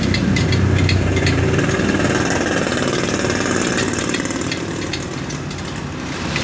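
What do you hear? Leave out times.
Steel spokes and a spoke wrench clicking and ticking as the spoke nipples of a motorcycle wheel are tightened on a truing stand.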